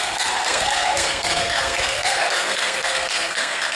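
Scattered clapping from a congregation, many irregular claps, with faint voices underneath.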